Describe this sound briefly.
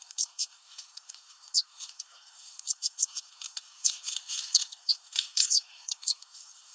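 Great tits pecking at a mesh-bag seed ball and tapping food on a metal perch: irregular sharp taps and clicks, some coming in quick runs of several strokes.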